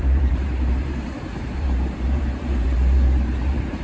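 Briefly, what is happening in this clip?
Low diesel rumble of TransPennine Express Class 185 diesel multiple units moving through the station, with wind buffeting the microphone in gusts.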